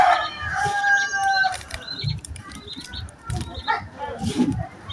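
A rooster crowing once, ending in a long held note that lasts until almost two seconds in, followed by scattered short clicks.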